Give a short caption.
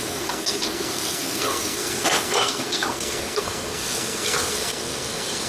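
Food sizzling and hissing in a wok as a chef stir-fries it, with sharp clicks and clanks of metal on the wok throughout.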